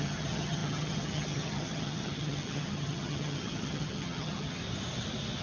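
Steady outdoor background noise, mostly a low rumble with a faint high, even hiss over it, and no distinct event.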